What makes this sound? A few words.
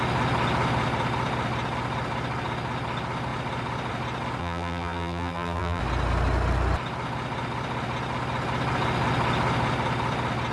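toy truck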